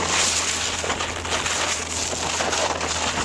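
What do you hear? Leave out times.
Car driving on an icy road, with a loud, dense rush of wind and road noise and the engine's low, steady hum underneath.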